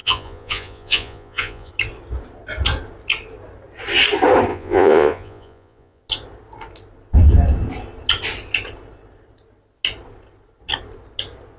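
Close-up eating sounds: a run of sharp, wet mouth clicks and smacks of chewing, while a hand mixes rice and egg curry on a steel plate. There are two louder, noisier bursts around four to five seconds in and a dull thump about seven seconds in.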